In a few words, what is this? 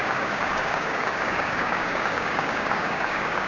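audience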